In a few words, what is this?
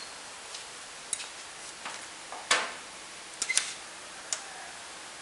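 clicks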